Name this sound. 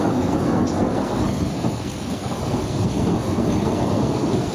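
thunder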